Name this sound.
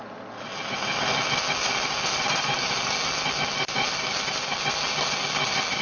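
angle grinder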